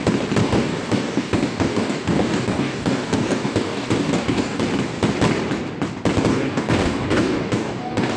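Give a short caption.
Triplex TXB869 600-shot, 1.2-inch fireworks cake firing.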